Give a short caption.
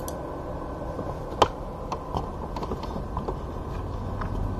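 Scattered faint clicks and key taps at a computer keyboard and mouse.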